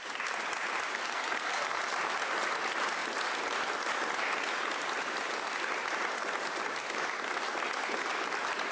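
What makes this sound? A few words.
applause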